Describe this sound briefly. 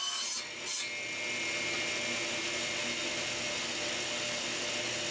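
Table saw running, its blade cutting through a wooden pin board to clear the waste between dovetail pins.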